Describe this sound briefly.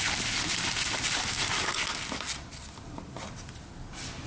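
Hand tools and small metal engine parts being handled as a cover is taken off a two-stroke dirt bike engine. It is a run of rustling and scraping with sharp clicks and clinks now and then.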